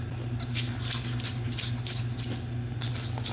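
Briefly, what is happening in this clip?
Shih Tzu puppies playing, with scattered small clicks and noises over a steady low hum.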